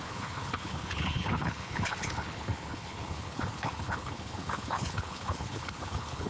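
Riding noise of a motorbike heard from the rider's handheld phone: engine hum, wind and road noise, with frequent irregular knocks and rattles. A brief faint high tone sounds about a second in.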